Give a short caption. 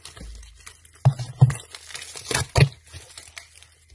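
Packaging of a small cosmetic product crinkling and tearing as it is handled and opened, in a string of short crackles.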